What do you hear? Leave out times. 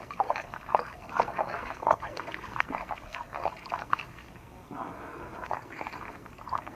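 Shallow water splashing and sloshing in irregular bursts as a peacock bass is rubbed and rinsed clean by hand.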